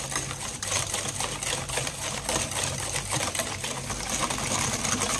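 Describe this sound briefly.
Wire whisk beating egg yolks, corn syrup and sugar in a stainless steel bowl: rapid, steady clicking of the wires against the metal.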